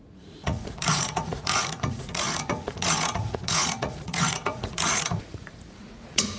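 Ratchet wrench driving in the new rear wheel hub bolt, its pawl clicking in about ten quick back-and-forth strokes, then a single sharp click near the end as the long wrench is pulled.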